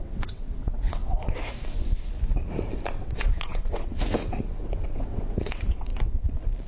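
Close-miked eating sounds: a metal spoon cutting into cream-frosted sponge cake and mouthfuls of cake and whipped cream being chewed, with many small sticky clicks.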